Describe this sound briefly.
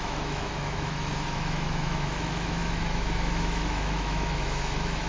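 Old KONE elevator's machinery humming steadily.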